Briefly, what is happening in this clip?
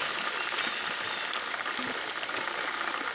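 Goats pulling at and chewing loose hay: a steady crackling rustle with small scattered ticks.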